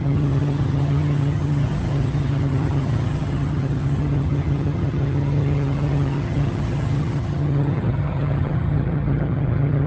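Can-Am Maverick X3 X MR Turbo RR's turbocharged three-cylinder engine running under way, heard from on board, its note climbing slowly and then dropping about eight seconds in.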